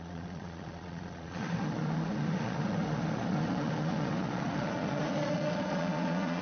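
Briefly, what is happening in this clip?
1980 Case 1845 skid-steer loader's engine running steadily.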